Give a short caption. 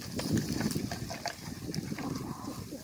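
Dry leaves and sticks rustling and knocking against each other as they are handled on the ground, with many scattered short clicks and crackles.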